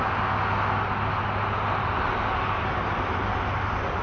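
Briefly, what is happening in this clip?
WestJet Boeing 737's CFM56 turbofan engines running at low taxi power as the jet lines up on the runway.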